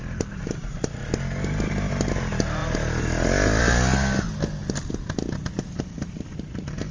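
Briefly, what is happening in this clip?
Aprilia Climber two-stroke trials motorcycle working up a steep rocky climb at low revs, its exhaust popping rapidly.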